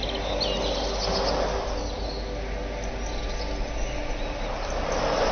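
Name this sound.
birds and waves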